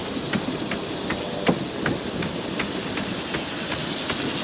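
A runner's footsteps on a wooden boardwalk, even light impacts about two and a half to three a second, over a steady hiss.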